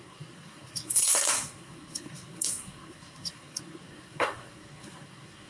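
Gloved hands handling sterile gauze and its packaging: a rustling tear about half a second in, a sharp click near the middle, and a shorter rustle a little later.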